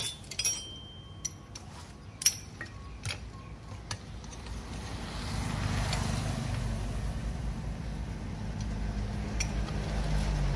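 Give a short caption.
A few sharp clicks and taps.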